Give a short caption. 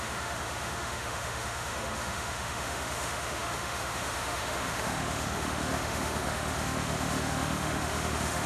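Cessna single-engine plane's piston engine and propeller running at low taxi power, a steady pulsing drone.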